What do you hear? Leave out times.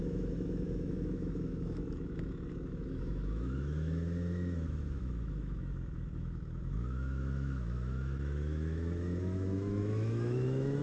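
Suzuki Bandit 600's inline-four engine heard from on the bike: running at low, steady revs with two brief dips.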